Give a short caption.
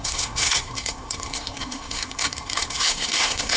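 Trading cards and their packaging being handled: faint, scattered rustles and light clicks.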